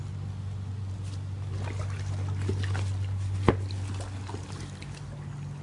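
Pool water sloshing and trickling as a yellow Labrador clambers into an inflatable kiddie pool floating on a swimming pool, over a steady low hum. A single sharp knock comes a little under three and a half seconds in.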